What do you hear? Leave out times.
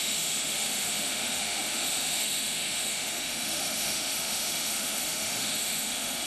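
Air-ambulance helicopter running on the ground, a steady loud rush of turbine and rotor noise with a high whine.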